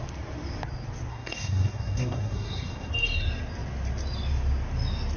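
A few sharp clicks and rattles as the plastic plug-in relay and overload protector (OLP) are worked off the terminals of a refrigerator compressor that will not start. Short high chirps come through faintly in the background.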